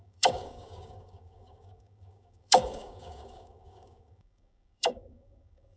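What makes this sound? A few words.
metal spring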